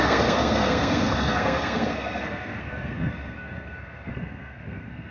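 Bilevel passenger train cars rolling past over a grade crossing, a loud rumble of wheels on rail that fades about one and a half seconds in as the last car clears. A faint steady high tone lingers afterwards.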